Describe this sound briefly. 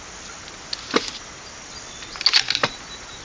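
Sharp metallic clicks of a Ruger American Predator's bolt being worked between shots.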